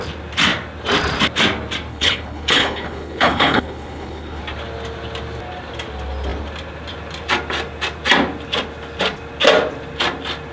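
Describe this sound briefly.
Irregular knocks and clatter of the Ciays propane fire pit table's metal legs and panels being handled and set in place.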